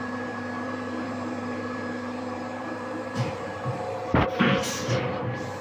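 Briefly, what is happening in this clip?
Blow moulding machine running with a steady hum of several fixed tones.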